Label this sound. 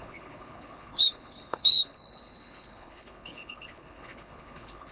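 whistle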